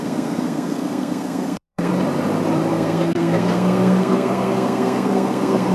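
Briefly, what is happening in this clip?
Backhoe loader's diesel engine running steadily while it pushes snow with its front bucket.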